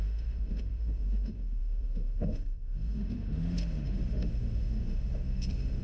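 Daihatsu Feroza's engine running under load as the 4x4 ploughs through deep snow, with a heavy low rumble and the engine pitch rising and falling. Scattered clicks and knocks sound over it, one louder knock about two seconds in.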